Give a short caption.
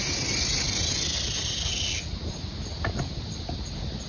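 An insect singing outdoors.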